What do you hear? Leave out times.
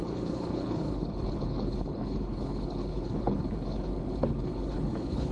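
Motorcycle running steadily on the move, its engine rumble mixed with wind and road noise.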